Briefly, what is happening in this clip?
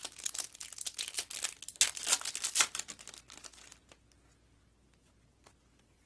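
Foil trading-card pack wrapper being torn open and crinkled.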